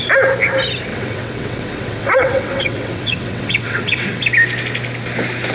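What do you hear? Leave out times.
Birds chirping in short high calls.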